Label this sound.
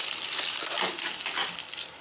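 sewing machine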